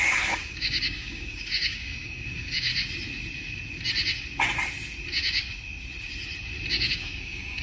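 Night insects: a steady high cricket trill, with a louder pulsed chirp repeating about once a second. A brief burst of noise cuts in once, about four and a half seconds in.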